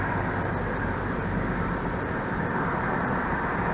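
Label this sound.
engine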